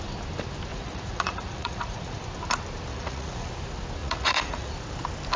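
Scattered small clicks and knocks of hand-guard mounting hardware being handled and fitted at a motorcycle's handlebar end, the loudest cluster about four seconds in, over a steady low background hum.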